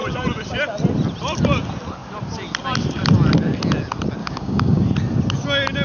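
Indistinct calls and talk from footballers and spectators around the pitch, with wind buffeting the microphone in repeated low rumbles.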